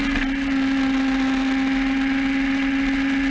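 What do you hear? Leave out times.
Honda Hornet inline-four motorcycle engine running at a steady highway cruise, heard from on board over a constant rush of wind.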